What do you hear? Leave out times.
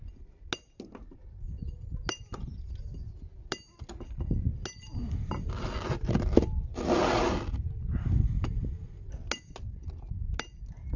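Hammer striking a steel chisel to dress the rough edge off a sandstone walling stone.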